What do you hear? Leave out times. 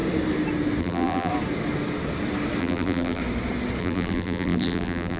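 City street traffic at a busy downtown intersection.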